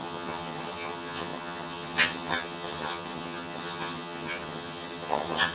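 Close-miked eating sounds: small scattered mouth clicks from chewing, with two sharper clicks, the second as she bites into a fried meat pirozhok near the end.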